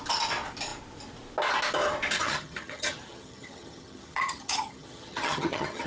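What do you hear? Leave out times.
Small hard items clinking and clattering irregularly as winemaking gear (bung and airlock parts) is picked out and handled.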